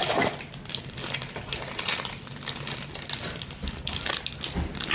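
Small plastic zip bags crinkling faintly as they are handled, with light scattered ticks and rustles from the cardboard accessory box.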